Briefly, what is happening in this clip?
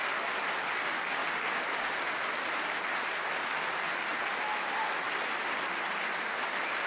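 Concert hall audience applauding steadily.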